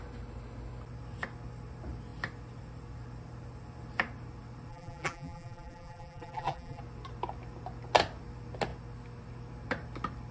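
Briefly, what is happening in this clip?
Pull-cord manual food chopper rattling as its cord is pulled again and again, spinning the blades through cooked pumpkin.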